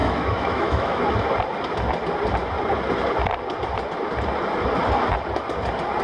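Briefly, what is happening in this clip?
Ride-on miniature railway train heard from on board: wheels clattering over the track's rail joints in an irregular run of knocks, over a steady running rumble.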